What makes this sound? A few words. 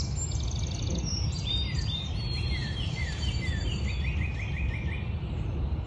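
songbird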